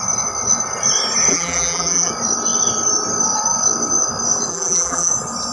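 Crickets trilling steadily in the night over a rough low background noise, with a few sharp clicks near the end.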